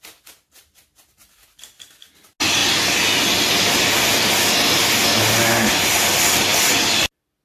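Vacuum cleaner running as its nozzle is passed over a guitar pedalboard to suck up dog hair. It starts suddenly a few seconds in, after some faint handling clicks, runs steadily with a low motor hum, and cuts off abruptly near the end.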